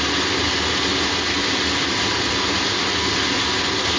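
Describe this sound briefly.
Electric washing machine running steadily, its motor giving a constant hum with a faint high whine over a hiss of churning.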